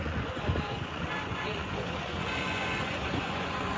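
Road traffic on a busy city avenue: a steady rumble of vehicles, with faint voices in the first second and a faint held tone starting about two and a half seconds in.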